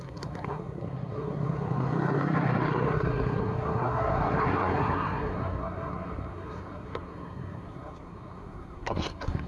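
A motor vehicle's engine passing by, growing louder over a few seconds and then fading away. Near the end, a few sharp clicks and rustles close by.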